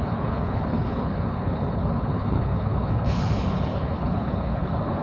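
Steady low rumble of outdoor city ambience, with a short hiss about three seconds in.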